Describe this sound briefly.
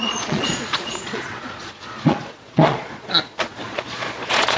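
Pigs grunting faintly, with a few footsteps knocking and crunching on a dirt path scattered with dry leaves.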